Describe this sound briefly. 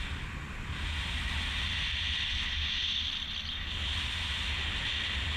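Wind rushing over the microphone in flight under a speedflying miniwing.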